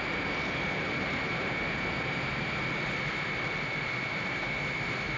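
Boeing 367-80 "Dash 80" jet prototype's overhauled Pratt & Whitney engines running on the ground: a steady rushing noise with one high, steady whine over it.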